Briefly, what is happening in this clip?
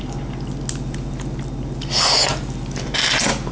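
Close-miked eating sounds: chewing, with sharp clicks and a few brief louder crackles as the shell of a boiled shrimp or crawfish is peeled by hand.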